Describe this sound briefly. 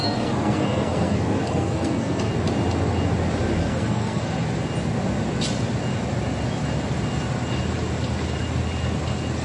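Construction-site diesel machinery, such as tracked excavators, running steadily: a continuous low engine rumble with no clear changes.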